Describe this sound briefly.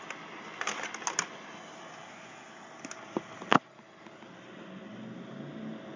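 Handling noise: clicks and knocks as the 16mm projector's controls and power cord are handled.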